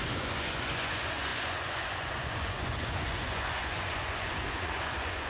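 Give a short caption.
Jet engine noise from a Boeing 747-400F freighter rolling out on the runway just after touchdown.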